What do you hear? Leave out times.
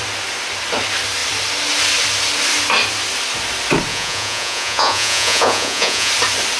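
Pork and deep-fried tofu sizzling in a wok while a metal ladle stirs them.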